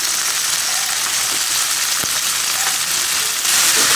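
Cauliflower florets, chopped onion and green chillies sizzling in hot oil in a frying pan. About three and a half seconds in, the sizzle turns suddenly louder as a wooden spatula stirs them.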